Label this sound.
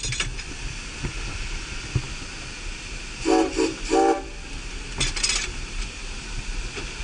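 steam whistle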